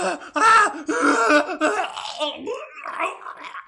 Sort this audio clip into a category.
Sound effects > Human sounds and actions